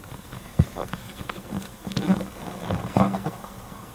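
A cardboard box being handled and turned by hand: irregular rubbing and tapping on the cardboard, with soft knocks just before a second in and again two and three seconds in.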